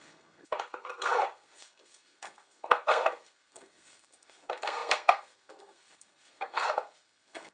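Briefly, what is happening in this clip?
Steel bar clamps with plastic handles being hung one after another on a plywood rack.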